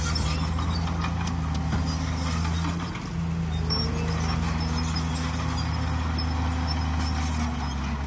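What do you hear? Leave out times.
Heavy diesel engine of earthmoving machinery running steadily, its pitch dipping and rising again a couple of times as the revs change.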